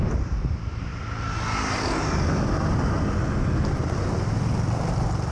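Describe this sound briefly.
Motor scooter engine running on the move, with rushing wind on the microphone.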